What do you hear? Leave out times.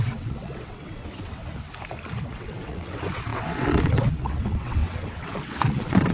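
Wind buffeting the microphone, with water washing around a small boat at sea.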